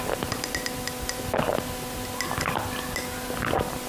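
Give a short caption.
Raw quail eggs being gulped down from a glass: irregular wet swallowing and mouth clicks over a faint steady hum.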